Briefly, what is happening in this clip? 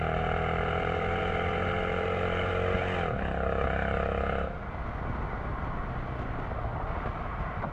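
Supercharged 5.4-litre V8 exhaust of a 2006 Mercedes-Benz CLS55 AMG, heard at the tailpipes at highway speed.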